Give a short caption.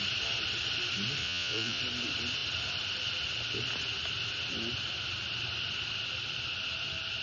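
Insects in the surrounding vegetation making a steady, high-pitched drone.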